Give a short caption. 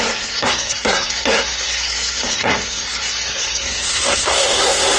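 A few sharp strokes of a chef's knife chopping garlic on a wooden cutting board.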